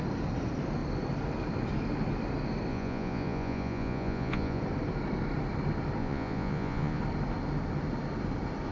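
Steady low rumble and hiss of outdoor background noise, with a faint high steady tone over it and a single sharp click about four seconds in.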